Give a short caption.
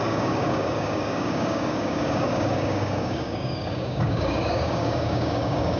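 Tatra 815 8x8 truck's diesel engine labouring under load as it crawls over rough ground.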